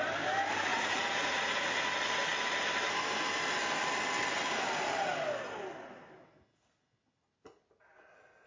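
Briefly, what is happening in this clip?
Electric stand mixer's motor speeding up.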